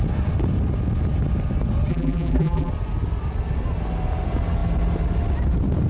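2005 LLY Duramax 6.6-litre V8 turbodiesel in a performance boat running steadily at part-throttle cruise, on plane at speed. The engine drone is loud and even, with a faint thin high whine above it.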